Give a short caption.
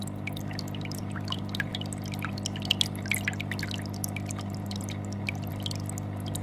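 Aquarium air bubbler and fish tank filter: a steady low vibrating hum from the filter under a constant irregular patter of small bubbles popping and dripping at the water surface.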